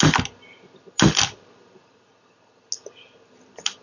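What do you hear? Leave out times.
Computer keyboard keystrokes.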